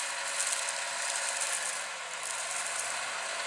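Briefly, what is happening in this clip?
John Deere 7310R tractor working a Kverneland BE 100 reversible plough, its six-cylinder diesel engine and drivetrain running under load with the plough clattering.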